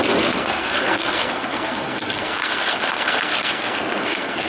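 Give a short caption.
Plastic bags crinkling and small parts clicking as hands sort through a plastic crate of electrical components.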